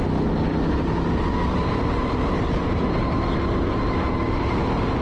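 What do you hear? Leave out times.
Go-kart engine running hard on track, close to the microphone, its pitch rising and falling repeatedly with acceleration and lifts.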